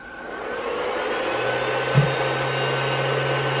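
Creality CR-10 Mini 3D printer powering up after its mains power is switched back on: its fans spin up into a steady whir that grows over the first second, with a thin steady whine, and a low hum joins about one and a half seconds in.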